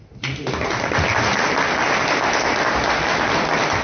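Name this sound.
audience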